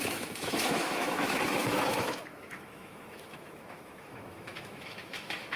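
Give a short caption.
Mountain bike descending a rocky trail, picked up by a camera on the bike or rider: tyres crunching over stones and loose rock, with dense rattling clicks from the chain and frame.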